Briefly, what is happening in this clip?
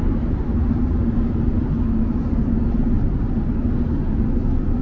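Metro train running: a steady, loud low rumble with a constant low hum.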